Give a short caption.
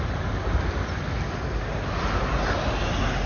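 Wind rumbling on the microphone over a steady outdoor hiss.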